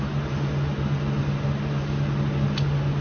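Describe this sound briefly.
Steady low motor hum with an even hiss from a running room appliance, with a couple of faint clicks.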